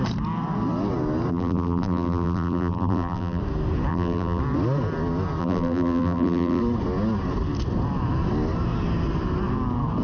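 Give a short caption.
1986 Honda CR500's two-stroke single-cylinder engine being ridden hard, its pitch rising and falling over and over as it revs up and drops back.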